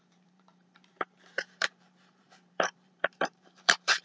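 Handling noises from a stick of grip wax and its small cardboard box: about seven short, light clicks and taps, scattered through the second half.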